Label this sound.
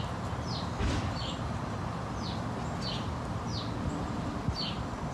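bird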